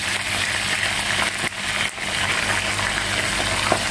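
Pieces of marinated pork sizzling in hot oil in a frying pan as they brown. Metal tongs clink against the pan a few times as the pieces are turned, most sharply about two seconds in.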